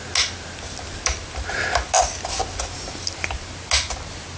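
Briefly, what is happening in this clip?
Several sharp clicks as the radio controller's switches are flicked.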